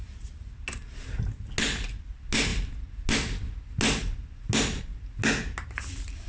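Large hammer pounding a cast piece of Smooth-On Task 12 tooling resin laid on paper over a brick: six sharp blows about three-quarters of a second apart, each dying away quickly. The resin piece takes the blows without breaking.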